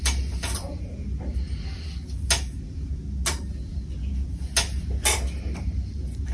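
A handful of sharp, irregular clicks and light taps from small objects being handled at a counter, over a steady low room hum.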